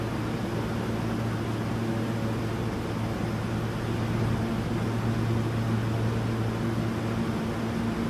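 Subway station background: a steady mechanical hum over an even rushing noise, the low drone holding one pitch with a higher overtone. It swells slightly about halfway through.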